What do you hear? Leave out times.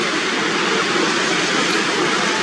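Steady rushing outdoor background noise.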